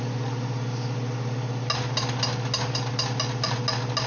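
A metal kitchen utensil clinking against a cooking pot: about eleven quick ringing strikes, roughly four a second, starting about one and a half seconds in, over a steady low hum.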